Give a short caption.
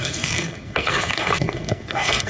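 A wire whisk beating cake batter in a plastic bowl: light, irregular clicks against the bowl.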